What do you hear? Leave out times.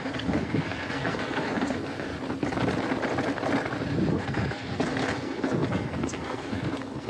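Mountain bike riding fast down a rocky dirt trail: tyres crunching and chattering over gravel and stones, with the bike rattling and wind rushing over the camera microphone.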